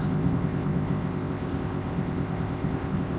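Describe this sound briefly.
Steady deep roar of airliner cabin noise in cruise flight, jet engines and rushing airflow heard from inside the cabin.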